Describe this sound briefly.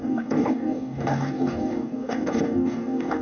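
Plastic clicks and knocks of a hand working at the back of a Peugeot 308 headlight housing, pressing and turning its round rear cover.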